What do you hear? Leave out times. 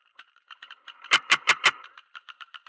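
Paintball markers firing: a steady scatter of faint, distant pops.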